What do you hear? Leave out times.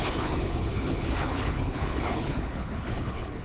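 Airbus A320's twin jet engines at takeoff thrust as the airliner climbs away: a loud, steady rumble with a thin high whine that slowly drops in pitch.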